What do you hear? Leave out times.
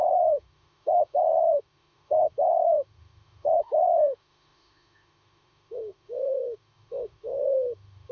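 Spotted dove cooing.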